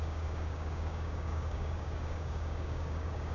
Sound effects > Objects / House appliances
Air Conditioner 03
I placed a single Rode M5 microphone, connected to a Zoom H4n multitrack recorder, near the output vents of an air conditioner in my home. I then let the AC unit run from start to finish, that being what is heard in this recording. Finally, I used Audacity to normalize the audio and prepare it for sharing.
air, audacity, chill, conditioner, flow, large, movement, rattling, rode-m5, zoom-h4n